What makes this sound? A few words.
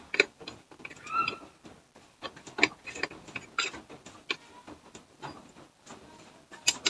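hand tool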